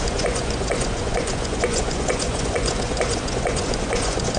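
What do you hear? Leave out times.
Meccano model Stirling engine running steadily.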